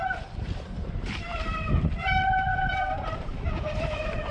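Mountain bike disc brakes honking in wet mud: a horn-like tone with overtones that sounds in separate stretches as the brakes are applied on the descent, the longest about a second long just past the middle, with a low rumble of tyres on dirt and wind beneath it.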